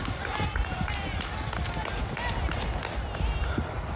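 Running footfalls of several runners on a dirt trail, short irregular thuds a few times a second, with faint voices in the distance.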